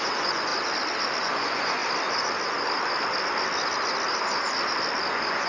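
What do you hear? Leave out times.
A chorus of insects chirring in a steady, fast-pulsing high trill over a soft, even background hiss.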